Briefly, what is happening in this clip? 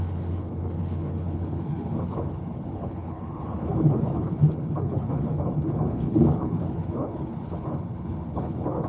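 Interior running noise of a Virgin Trains Class 390 Pendolino electric train at speed: a steady low rumble of wheels on rail and body noise.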